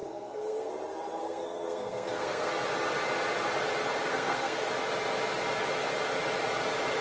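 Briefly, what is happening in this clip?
CamVac CGV336-4 twin-motor dust extractor starting up: a rising whine as it spins up.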